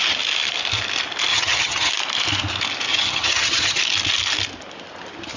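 Sardines in tomato sauce sizzling in a frying pan, a steady crackling hiss with a few soft low thumps as noodles are added; the sizzle drops away near the end.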